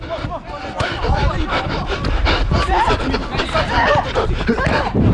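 Heavy panting of a footballer running with a body-worn camera, under players' shouts across the pitch.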